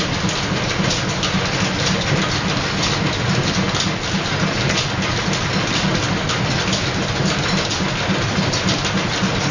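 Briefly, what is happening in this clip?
Belt-driven metal lathe and overhead line shaft running steadily, with a fast, even clatter from the belts and pulleys.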